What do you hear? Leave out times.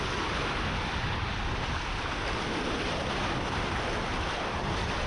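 Steady wash of sea surf and moving water, with wind buffeting the microphone and adding a low rumble.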